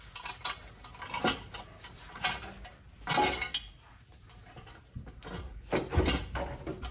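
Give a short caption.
Intermittent knocks, clicks and clanks of a cast intake manifold being worked loose and lifted out of a diesel engine bay, hard parts bumping against the engine and wiring.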